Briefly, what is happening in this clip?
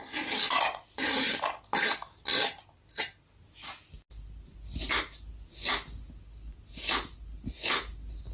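Opens with wind rumbling on the microphone.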